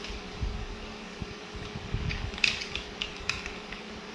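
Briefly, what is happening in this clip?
Irregular light clicks and knocks of hard plastic being handled: a toy remote-control stunt car, its batteries and battery holder being fitted and put together.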